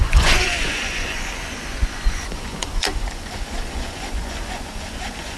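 A cast with a rod and reel: a sharp click, then fishing line hissing off the reel for about two seconds. About two and a half seconds in comes a second sharp click as the reel is engaged to start the retrieve. A low rumble runs underneath.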